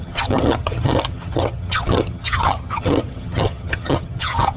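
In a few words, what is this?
ice chewing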